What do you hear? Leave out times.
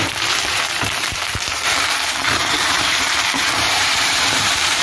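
Mashed boiled potatoes frying in hot oil in a kadhai: a steady sizzling hiss, with a spatula scraping and stirring against the pan in small clicks.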